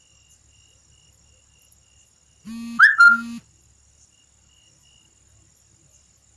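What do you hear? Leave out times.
Night insects trilling faintly and steadily at a high pitch.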